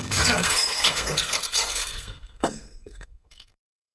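A crash of breaking glass, loud at first and fading over about three seconds, with a few separate clinks near the end.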